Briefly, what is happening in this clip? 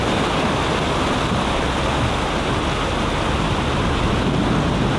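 Loud, steady rush of a fast-flowing river, with the wash of a Toyota Land Cruiser wading through the ford.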